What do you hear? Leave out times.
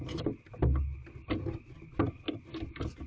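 Barn owl shifting about in its nest box right against the camera: a run of scrapes, knocks and rustles as its feathers brush the camera and its feet shuffle in the wood shavings.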